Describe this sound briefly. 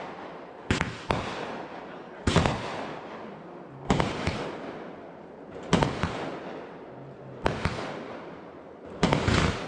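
A consumer fireworks cake firing a string of aerial shots.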